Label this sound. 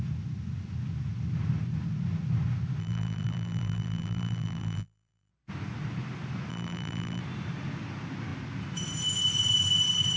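room ambience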